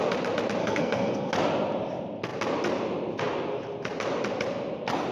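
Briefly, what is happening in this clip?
Fast, continuous strikes thudding against a foam mat pad hung on a window grille.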